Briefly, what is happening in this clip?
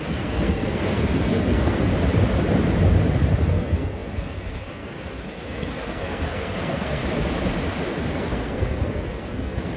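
Sea swell washing over and around rocks.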